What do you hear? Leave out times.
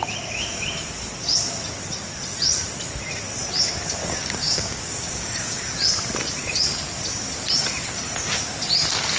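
Birds calling in the open.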